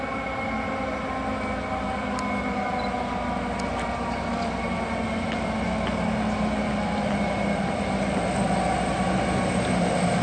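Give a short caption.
V/Line N class diesel-electric locomotive hauling a passenger train into the platform: its diesel engine hum grows louder as it approaches and passes.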